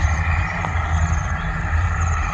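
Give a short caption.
Diesel engine of a Thai RHN diesel railcar running steadily as the train pulls away, giving a deep, solid low drone. Faint high chirps sound over it at intervals.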